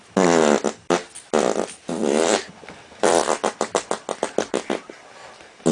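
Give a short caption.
Infant blowing raspberries and babbling: several runs of buzzing, sputtering lip noises that rise and fall in pitch.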